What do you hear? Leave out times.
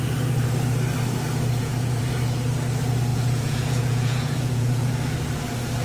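Diesel-hauled passenger train running along the line, heard from aboard: a steady low drone.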